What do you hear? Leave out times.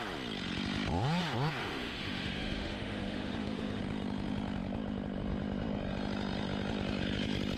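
Stihl top-handle chainsaw running and cutting into a poplar trunk. Its engine note holds steady.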